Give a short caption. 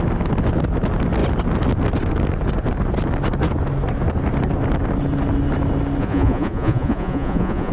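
Turbocharged Mazda Miata's 1.8-litre four-cylinder on track, its note climbing under acceleration and dropping several times, heard from the open cockpit under heavy wind rush across the microphone.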